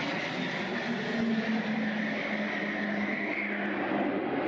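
An Avro Vulcan delta-wing bomber flying past, its four Rolls-Royce Olympus turbojets making loud, steady jet noise. A high tone in the noise wavers and dips, over a steady low tone.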